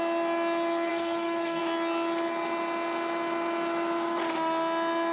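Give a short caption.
Hammer-mill shredder running at speed with a steady high whine.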